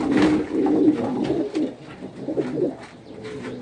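Domestic pigeons cooing, louder in the first two seconds and fainter afterwards.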